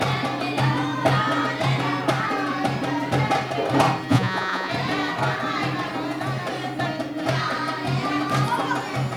Unnamed Road, Sabirabad, Azerbeidzjan - childeren in a camp full of refugees from war with Armenia
childeren in a camp full of refugees from war with Armenia sing and dance.